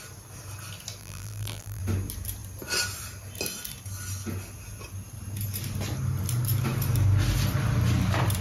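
A utensil scraping the inside of a non-stick pan, with light clinks against the pan, as the thickened milk and curd mixture is scraped out into a steel pot. A low rumble grows louder in the second half.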